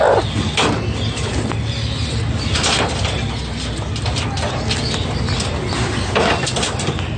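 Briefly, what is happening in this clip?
Alexandrine parakeets in an aviary giving a few short, separate calls and clicks, about half a dozen, over a steady low background hum.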